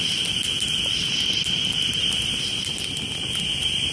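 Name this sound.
campfire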